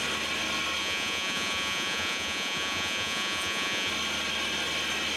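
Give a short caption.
Portable air compressor running steadily: a constant loud drone with several steady high whines.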